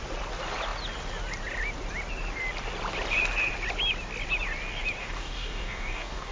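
Small birds chirping: scattered short whistled chirps and slurred notes, with a quick run of repeated notes near the end, over a faint low hum.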